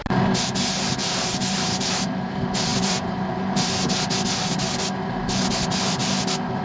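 Paint spray gun hissing in four bursts of spraying with short pauses between, over a steady machine hum.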